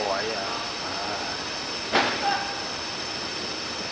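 Open-air football pitch ambience: a steady hiss under players' shouts, with one sharp thump of a football being kicked about two seconds in.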